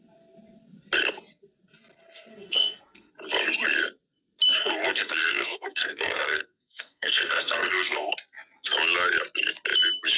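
Speech played back from a voice-note recording: faint and broken at first, then spoken phrases from about three seconds in.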